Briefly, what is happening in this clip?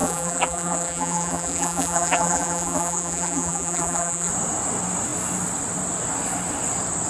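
Steady high-pitched insect chorus.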